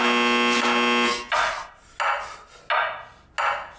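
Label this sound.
door buzzer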